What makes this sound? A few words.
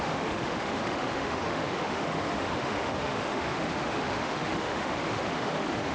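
river rapids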